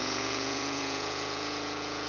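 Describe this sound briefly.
Turbocharged Corvette V8 held at raised revs on the drag-strip start line, building boost, its note creeping slowly upward.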